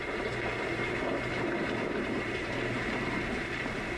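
Homedics SoundSpa clock radio playing its thunderstorm nature-sound track: a low, uneven rumble of thunder over a steady hiss.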